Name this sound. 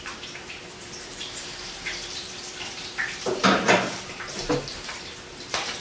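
frying food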